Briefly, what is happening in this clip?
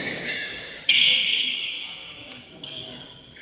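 Badminton play on a hall court: sharp racket strikes on the shuttlecock and players' shoes on the court mat, each sudden sound ringing on in the hall's echo.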